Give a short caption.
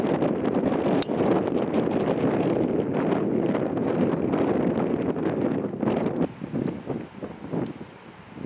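Wind buffeting the camera microphone, a steady rushing noise that swells and eases.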